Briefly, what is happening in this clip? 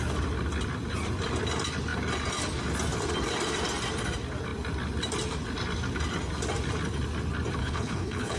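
An excavator-mounted hydraulic breaker hammers rock in short bursts of rapid blows over the steady running of a SANY excavator's diesel engine. A concrete mixer drum turns with a mechanical rattle.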